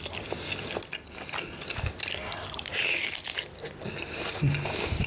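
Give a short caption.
Close-up eating sounds: chewing and mouth noises with many irregular clicks and crackles as sauce-coated, shell-on tiger prawns are peeled and eaten.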